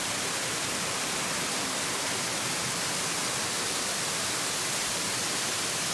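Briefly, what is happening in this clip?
Waterfall pouring steadily into a rock pool: a constant, loud, even rush of water.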